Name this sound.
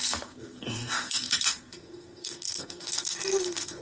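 magnetic tiles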